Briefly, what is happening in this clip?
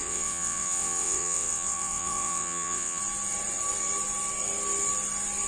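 Spinner ball mini drone's small motors and propellers running steadily in flight, a high-pitched whine with a lower hum beneath it.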